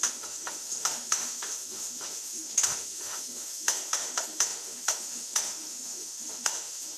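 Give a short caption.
Metal utensil clinking and scraping against a pan, many irregular taps, over a steady high sizzle of ground beef browning.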